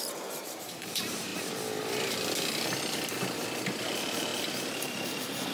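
Aerosol spray-paint can hissing in a steady spray, with a sharp click about half a second in as the spray starts.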